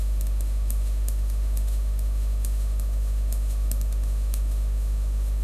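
Light, irregular clicking of metal knitting needles as stitches are purled, over a steady low hum.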